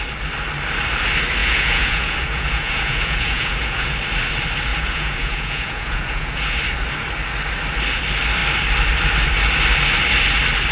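Wind rushing over a GoPro camera's microphone in paraglider flight: a steady rush with a deep rumble, swelling about one and a half seconds in and again near the end.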